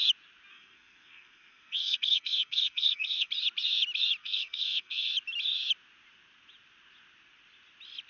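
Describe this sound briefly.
Ospreys calling at the nest during a fish feeding.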